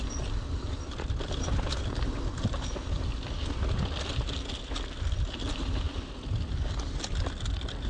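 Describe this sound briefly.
Mountain bike rolling along a dirt trail: tyres crunching over packed earth and roots while the chain and bike rattle with the bumps, over a steady low rumble.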